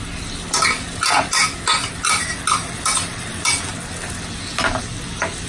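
Chicken pieces sizzling in a nonstick frying pan as a plastic spatula stirs and turns them. The spatula gives irregular sharp taps and scrapes against the pan in two spells, with a short lull between them.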